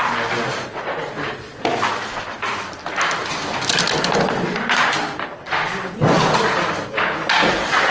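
Backgammon dice and checkers clacking on the board during play, irregular sharp clicks about once a second, some followed by a short rattle.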